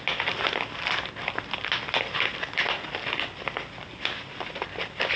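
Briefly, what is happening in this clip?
Crinkling and crackling of a small white zip-lock packaging pouch being handled and opened by hand, in quick irregular crackles throughout.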